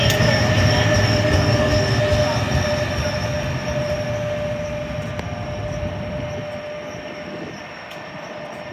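NJ Transit ALP-46 electric locomotive and multilevel coaches rolling past and away, their rumble fading from about two thirds of the way in. Over it a steady, high wheel squeal from the curving track holds on after the rumble has died away.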